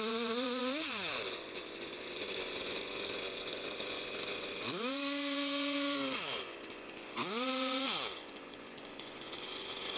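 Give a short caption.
Two-stroke gas chainsaw cutting into a large tree trunk.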